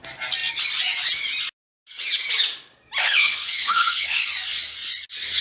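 Parrots screeching, harsh and high-pitched, in three loud stretches broken by two short pauses about one and a half and two and a half seconds in.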